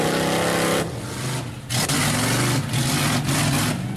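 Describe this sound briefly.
Mud truck's engine revving hard as it plows through a water-filled bog pit.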